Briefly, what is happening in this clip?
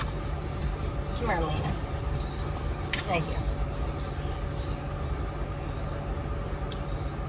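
Minivan engine idling steadily, heard from inside the cabin.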